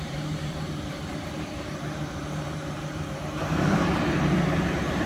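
Engine of a Cometto self-propelled girder transporter running with a steady low hum while it carries a bridge-girder launcher. The engine becomes louder and growling about three and a half seconds in.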